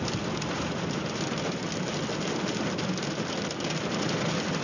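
Heavy rain pouring down and drumming steadily on a car's roof and windows, heard from inside the car.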